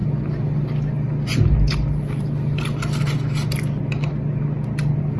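Eating sounds: a plastic spoon and fingers scraping and clicking at a food container in scattered soft taps, with chewing, over a steady low hum.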